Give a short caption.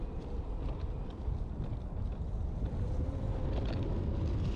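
Wind buffeting the microphone and tyres rumbling over rough offroad ground as an electric bike is ridden, with frequent small clicks and knocks of the bike rattling.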